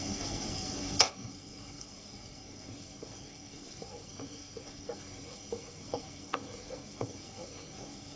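Ginger-garlic paste frying faintly in oil in a nonstick pan. A sharp click about a second in is followed by a drop in the sizzle, and then by light knocks of a wooden spoon against the pan as it is stirred, a couple a second.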